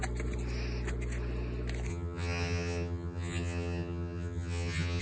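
A plastic screw cap being twisted off a cough syrup bottle by hand: scattered small clicks and scrapes. Soft breaths come through the nose every second or so, over a steady low hum.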